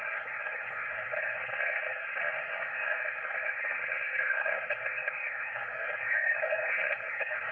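Yaesu FT-857D HF transceiver in upper sideband giving out static and hiss from its speaker as the dial is tuned up the 20-metre band, with several faint steady tones in the noise. Faint sliding pitches pass mid-way, and a falling whistle comes near the end as the dial sweeps across a signal.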